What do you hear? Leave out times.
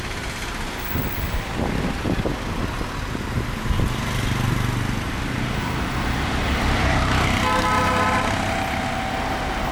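Street traffic: vehicle engines running and passing in a steady low rumble.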